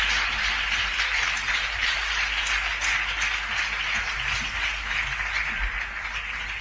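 Audience applause on an old live concert recording, a steady crackle of many hands clapping that slowly dies down.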